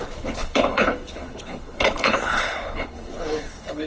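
Several light metallic clicks and knocks, two near a second in and two just after two seconds, as hands turn the Nissan S14's front wheel and suspension toward full steering lock, over a low steady hum.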